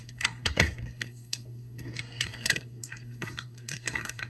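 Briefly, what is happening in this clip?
Lego bricks clicking and tapping as they are fitted onto a model and pressed down: a string of small, irregular plastic clicks.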